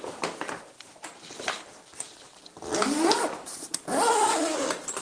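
The zipper on a racket bag's large main compartment being pulled shut, with the fabric rustling. In the second half the zip runs in two longer pulls, its buzz rising and falling in pitch as the pull speeds up and slows.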